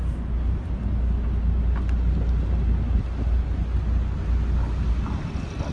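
A fishing boat's engine running with a steady low rumble as the boat comes slowly in toward the quay, with wind buffeting the microphone.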